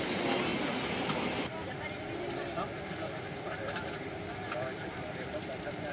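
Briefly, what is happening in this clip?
People talking inside an airliner cabin over steady cabin noise with a high-pitched whine.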